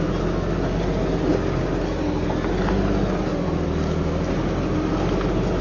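Jeep Wrangler TJ engine idling steadily as the automatic crawls along the trail with no throttle, heard from inside the cab as an even low hum.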